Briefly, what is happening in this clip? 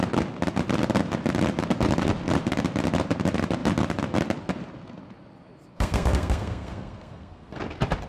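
Aerial fireworks display.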